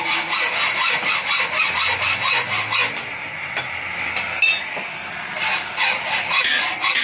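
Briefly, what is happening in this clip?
Metal knocking and scraping inside the stock steel muffler canister of a Yamaha Lexi scooter as its internal baffles are gouged out. A few separate knocks come first.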